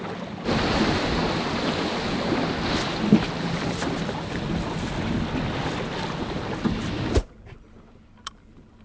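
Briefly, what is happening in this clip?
Small open panga boat underway with its outboard motor running.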